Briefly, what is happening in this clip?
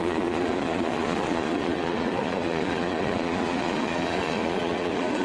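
Freight train passing close by: a steady loud rolling rumble of tank cars and boxcars, with wheels clicking over rail joints.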